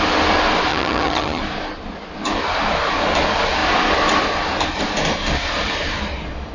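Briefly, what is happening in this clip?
Overhead crane machinery and steel-plant din heard inside the crane cab: a loud, steady noisy rumble with a faint hum and scattered light clicks.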